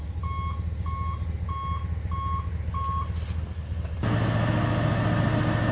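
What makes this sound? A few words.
dump truck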